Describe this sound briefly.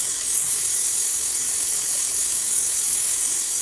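Gas welding torch flame hissing steadily with scattered crackles as it melts aluminum filler rod onto an aluminum motorcycle engine casing.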